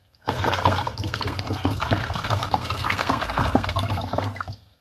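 Water being poured into a plastic soda bottle of citric acid powder, splashing and gurgling as it fills; the pour starts about half a second in and stops just before the end. This is the citric acid solution being mixed for a homemade citric acid and baking soda CO2 generator.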